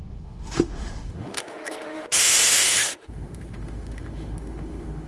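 Kitchen knife cutting tomatoes on a wooden cutting board, with two sharp chops about a second apart. Near the middle comes a short, loud burst of hissing noise.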